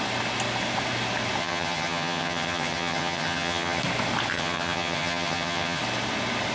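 Chicken gravy bubbling in a stainless steel pot while a wooden spatula stirs it, with a couple of light knocks about four seconds in.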